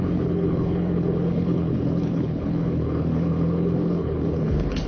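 ATV engine running steadily at an even pitch under the rider on a trail ride. Near the end the sound shifts and a few sharp knocks come in.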